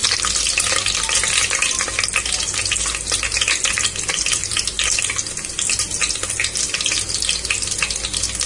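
Whole spices (fennel seeds, bay leaves, cinnamon and star anise) sizzling in hot oil in an aluminium pressure cooker: a steady hiss with a dense run of small crackling pops as the spices fry toward golden brown.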